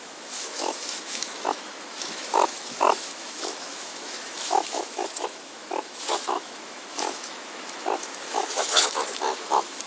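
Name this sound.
meerkat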